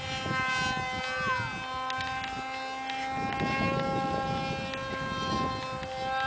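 Homemade foam RC airplane's motor and propeller running in flight, a steady whine of several evenly spaced tones. Wind buffets the microphone with a low rumble, strongest about three and a half to five and a half seconds in.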